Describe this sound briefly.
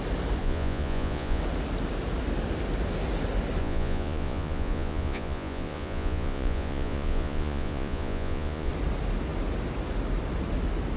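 Steady rush of river current running through the rapids below a dam, an even noise with no pauses.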